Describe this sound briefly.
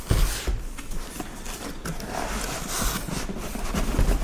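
Corrugated cardboard shipping box being handled on a table: flaps scraping and rustling.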